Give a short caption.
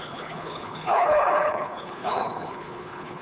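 Dogs barking during rough play.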